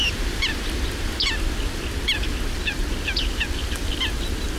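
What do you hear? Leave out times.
Bearded reedlings (bearded tits) calling.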